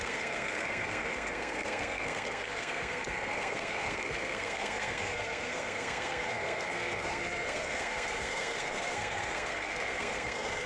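BajaBoard S2 Atrax electric off-road skateboard climbing a dirt and gravel trail. Its 8-inch all-terrain wheels make a steady gritty crackle over the stones, under a steady high whine from its 6358 brushless motors, and the battery box rattles as it bangs around on the rough ground.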